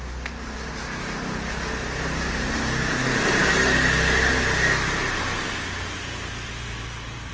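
A motor vehicle passing by: its engine and road noise build to a peak about three and a half seconds in, then fade away.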